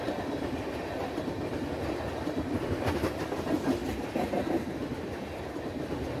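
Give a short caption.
Empty railroad tank cars of a freight train rolling past, a steady rumble and clatter of steel wheels on the rails.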